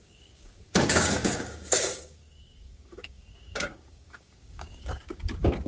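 Loose metal parts and junk being handled and shifted by hand inside an old car: a scraping shuffle about a second in, scattered clicks and clinks, then a building rumble of things being moved near the end.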